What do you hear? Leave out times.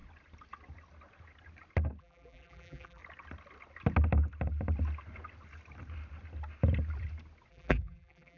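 Paddling a plastic kayak: water splashing and slapping against the hull in irregular low thumps as the paddle strokes, with a few sharp knocks on the hull.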